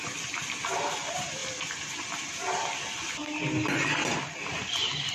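Steel ladle stirring thick soup in an aluminium pot, clinking sharply against the pot twice about three and a half seconds in.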